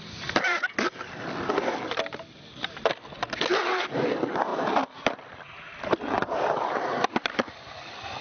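Skateboard wheels rolling on concrete, broken by sharp clacks and knocks of the board landing and the trucks hitting and scraping along a metal rail and the coping, many times over.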